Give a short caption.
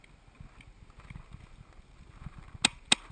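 Paintball markers firing.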